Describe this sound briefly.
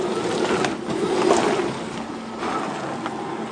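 Mercedes GLC SUV's tyres crawling slowly over rock and loose dirt: a steady crunching rush of grit under the tread with scattered sharp clicks and knocks of stones.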